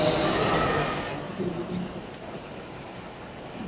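Announcer's voice over a public address system, its last words trailing off into the hall's echo about a second in, then the low murmur of a crowd in a large indoor hall.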